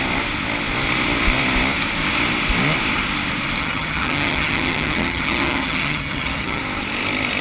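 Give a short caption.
Off-road motorcycle engines running at a motocross race, their pitch rising and falling with the throttle.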